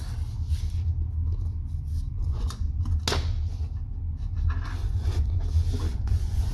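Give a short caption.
A white threshold trim strip being handled and pressed into place along a door sill over laminate flooring: scattered rubbing, scraping and light knocking, over a steady low rumble.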